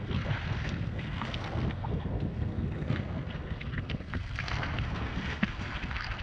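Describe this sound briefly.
Shallow seawater sloshing and splashing against a waterproof action camera held at the surface, with wind buffeting the microphone.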